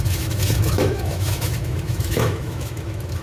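Red plastic lid of an airtight food container being pressed down onto the container, clicking into place three times, the last two clicks the loudest.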